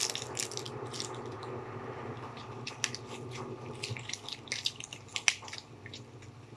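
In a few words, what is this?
lettuce chewing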